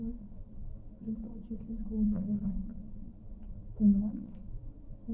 quarry, Marušići, Croatia - void voices - stony chambers of exploitation - borehole
winter, slow walk around while reading from strips of paper
Istra, Croatia